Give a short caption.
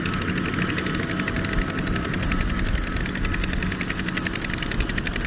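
Kubota RT120 power tiller's single-cylinder diesel engine running steadily under load as it pulls a heavily loaded trailer through a wet paddy field.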